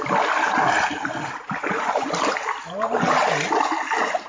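Shallow river water sloshing and splashing around the legs of several people wading through it.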